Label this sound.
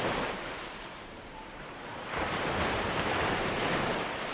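ocean waves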